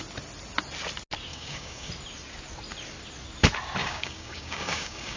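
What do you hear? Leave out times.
A few sharp knocks and thuds of a thrown lump of earth striking the ground, with footsteps and rustling in dry leaf litter.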